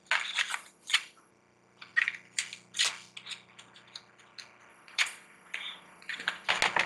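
Makeup products and packaging handled by hand: scattered light clicks, taps and rustling, with one sharp click about six and a half seconds in.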